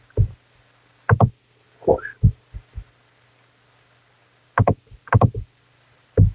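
Irregular thumps and clicks of a computer keyboard and mouse being worked, single strokes and small clusters about every half second to second. There is a short rising squeak a little past one and a half seconds in.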